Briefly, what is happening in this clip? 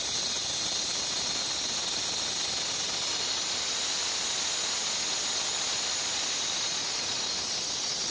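Electric concrete cutter's diamond blade running through a wet concrete slab, a steady machine whine.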